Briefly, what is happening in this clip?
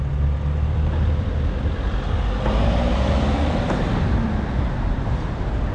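Street traffic around a moving bicycle, with wind rumble on the microphone.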